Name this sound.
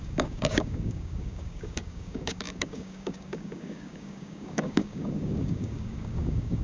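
kayak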